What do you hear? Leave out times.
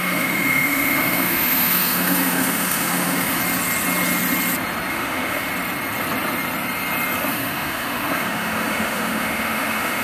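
WEN oscillating spindle sander switching on and running steadily.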